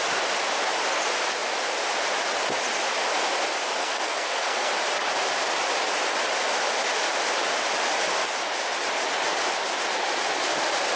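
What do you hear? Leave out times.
Shallow rocky river rushing over boulders, a steady loud hiss of moving water.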